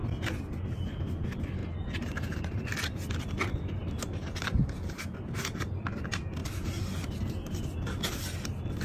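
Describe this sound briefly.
Hands handling the parts of a smartphone box: cardboard insert and paper leaflets rustling and scraping.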